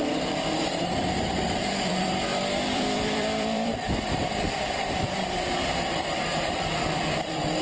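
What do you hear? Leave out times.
Racing pickup truck's engine heard from inside its cab at race speed, the engine note climbing and falling again and again as it accelerates and slows for corners, over constant road and wind noise.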